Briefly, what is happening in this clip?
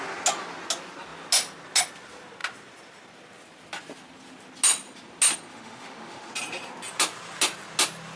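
Hand hammer striking a red-hot steel pickaxe head as its eye is shaped over a drift and the anvil horn: a long run of sharp, ringing metal-on-metal blows.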